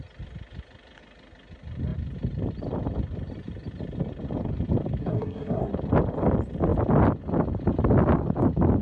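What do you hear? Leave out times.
Wind buffeting the phone's microphone.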